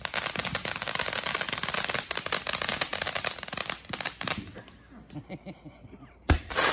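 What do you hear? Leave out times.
Fireworks.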